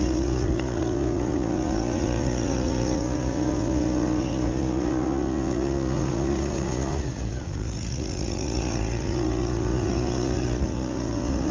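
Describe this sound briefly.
Onboard sound of a small moped-class dirt bike engine run hard on a dirt track, its note rising and falling with the throttle.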